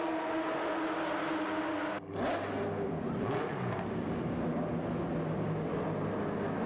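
Porsche race cars' engines running hard at speed past the track. A steady engine note breaks off in a short dip about two seconds in, and a rougher engine sound takes over.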